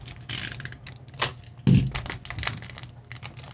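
Foil trading-card pack wrapper being torn and crinkled open by hand, in scattered short crackles and rips, with a soft thump about halfway through.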